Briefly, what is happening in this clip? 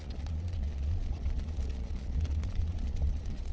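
Car driving along a rain-wet expressway: a steady, deep road and tyre rumble with a fainter hiss of rain and wet spray.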